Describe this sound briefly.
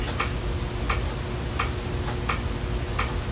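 Ceiling fan running, faint.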